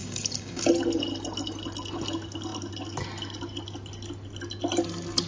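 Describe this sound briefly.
A thin stream of water from a tap pouring into a large plastic water bottle: a steady trickling splash with a low, even tone underneath.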